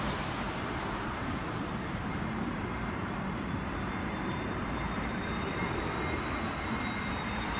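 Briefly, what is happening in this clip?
Jet airliners landing and approaching, mixed with road traffic.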